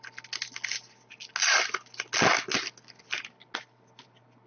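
A trading card pack's wrapper being torn open and crinkled by hand: a run of crackling rustles with two louder rips about two and two and a half seconds in, then a few fainter crinkles.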